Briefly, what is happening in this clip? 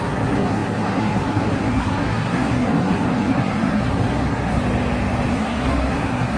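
Steady roadside traffic noise from a busy main road.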